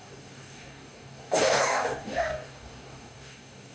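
A man coughs loudly once about halfway through, then makes a second, shorter and quieter cough.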